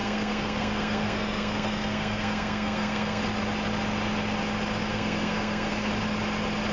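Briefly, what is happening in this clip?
Helicopter engine and rotor noise heard from inside the cabin in flight: a loud, steady drone with a strong low hum that does not change.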